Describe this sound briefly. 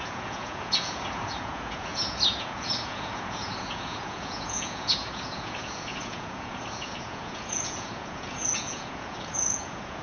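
Small birds calling in a winter dawn chorus.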